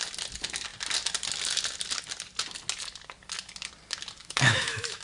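Plastic snack-pastry wrapper crinkling as it is worked at with the fingers and then bitten at to tear it open without scissors. A short louder vocal sound comes near the end.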